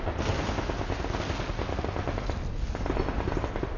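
Heavy, continuous gunfire: many rapid shots overlapping over a low rumble.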